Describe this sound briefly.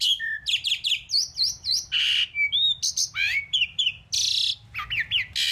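Asian pied myna singing: a long, fast run of whistles and chirps mixed with harsh, squawky notes, broken by only brief gaps.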